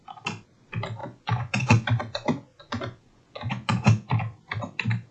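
Typing on a computer keyboard: a quick, uneven run of keystrokes with a short pause about halfway through.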